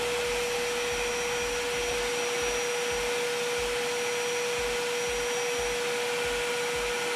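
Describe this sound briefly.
Iwata CM13-WDV10L wet-and-dry vacuum cleaner running as a blower.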